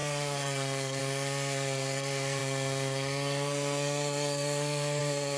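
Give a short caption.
Big-bore two-stroke Jonsered chainsaw cutting through a log at full throttle, its engine pitch wavering as the chain bites and the saw bogs and recovers.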